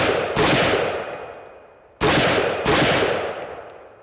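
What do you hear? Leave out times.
Rifle fired in four quick pairs of shots.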